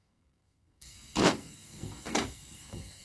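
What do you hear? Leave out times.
Foil instant-coffee sachets crinkling faintly as they are set down one at a time on a tablecloth.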